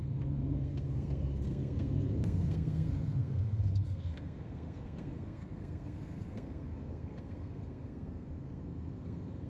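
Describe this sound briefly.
Car driving along a city road, heard from inside the cabin: steady engine hum and tyre rumble.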